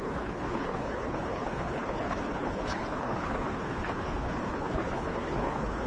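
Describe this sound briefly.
Steady outdoor rushing noise.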